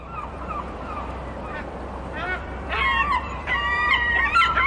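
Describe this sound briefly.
A flock of gulls calling over one another, many short cries overlapping without pause.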